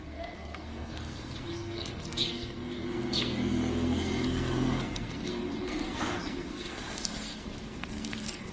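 Kittens eating dry kibble, with scattered crunching and rustling of a plastic food bag. A low steady drone underneath grows louder for a few seconds in the middle.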